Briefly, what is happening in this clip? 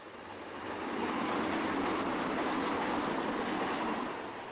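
Hamburg S-Bahn electric train passing close by at speed.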